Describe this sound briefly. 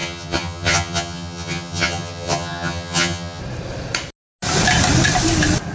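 Steel spatula scraping and clicking against a stainless-steel kadai as thick masala is stirred.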